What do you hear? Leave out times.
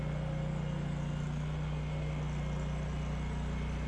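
Engine idling steadily, most likely the service truck's engine running to power the crane that holds the wheel hub.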